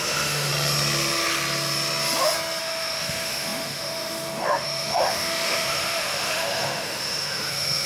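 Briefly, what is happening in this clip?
Align T-Rex 550 electric RC helicopter in flight: a steady high motor-and-rotor whine whose pitch and loudness shift as it manoeuvres and passes overhead.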